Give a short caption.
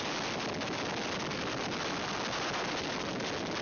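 Motorboats running at speed, a steady loud rush of engine and water noise, with heavy wind buffeting on the microphone.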